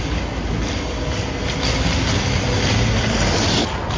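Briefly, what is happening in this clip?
Skate wheels rolling over stone paving: a steady rumble with scattered clicks from the tile joints.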